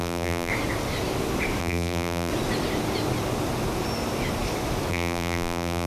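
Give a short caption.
Birds chirping in short, scattered calls over a steady rush of wind.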